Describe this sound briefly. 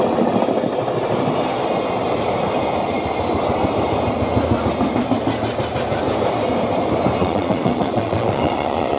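Freight train passing.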